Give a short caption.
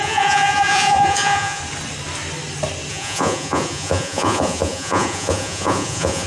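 Wooden rolling pin knocking and clicking against a wooden rolling board as paratha dough is rolled out.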